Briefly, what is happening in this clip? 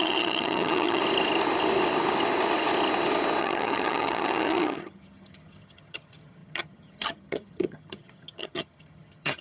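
Mini lathe running with a steady motor whine.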